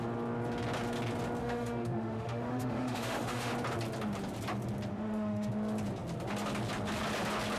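Lada 2108 rally car's four-cylinder engine running hard, heard from inside the cabin, its note dipping and climbing a few times. Gravel crackles and rattles against the car throughout, and the sound drops out for an instant near the end.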